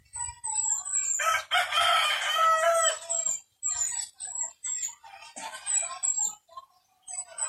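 A rooster crows, one long call starting about one and a half seconds in, with shorter calls later, over repeated high, brief chirps of small birds.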